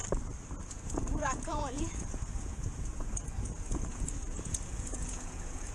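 Wind buffeting the microphone and road rumble from riding along a street, with a few knocks as the camera's vehicle rolls over the paving. A short spoken word comes about two seconds in.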